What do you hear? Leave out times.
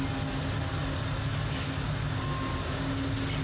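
A steady low mechanical hum with a constant tone, unchanging throughout.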